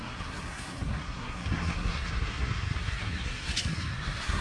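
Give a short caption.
Allis-Chalmers HD15A crawler's GM 6-71 six-cylinder two-stroke diesel idling steadily.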